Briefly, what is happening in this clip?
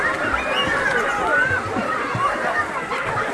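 Many voices of children and adults chattering and calling out at once, with water sloshing and splashing as the children swim.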